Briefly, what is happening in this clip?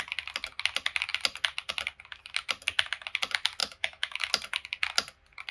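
Fast, steady typing on a VN66 (MK66 Pro) mechanical keyboard fitted with KTT Red Wine linear switches lubed with Krytox 205g0, with PE-foam and foam mods and lubed stabilisers: a dense run of keystrokes, broken by short pauses a few times.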